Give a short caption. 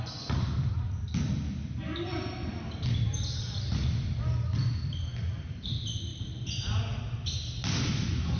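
Volleyball serve and rally in a gymnasium: a string of sharp slaps of hands on the ball, ringing in the hall, over a steady din of players' shouts and spectators' voices.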